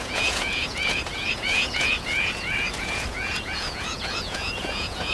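A bird chirping in a fast, even series, about three short high chirps a second, with no break.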